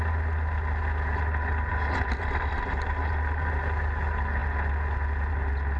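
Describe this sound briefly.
Polaris RZR 4 side-by-side's engine running steadily under way on a dirt road, a loud, even drone heavy in the low end, with only slight changes in engine speed, heard from a camera on the vehicle.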